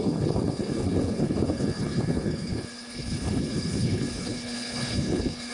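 Align T-Rex 600 Nitro radio-controlled helicopter hovering: its nitro engine and spinning rotors give a steady high-pitched whine. A heavy low rumble over the first half drops away about halfway through, leaving a clear steady lower tone.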